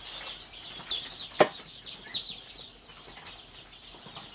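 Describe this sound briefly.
A boxful of day-old chicks peeping: many short, high cheeps overlapping throughout.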